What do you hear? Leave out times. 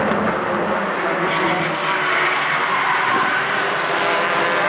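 A pack of four-cylinder Four Fun stock cars racing on a short oval track, several engines overlapping and rising and falling in pitch as the cars accelerate, lift and pass by.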